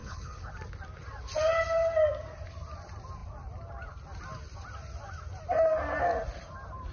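A pack of beagles baying on a rabbit's track: a chorus of overlapping calls, with two louder, drawn-out bawls about one and a half seconds in and about five and a half seconds in. Wind rumbles on the microphone.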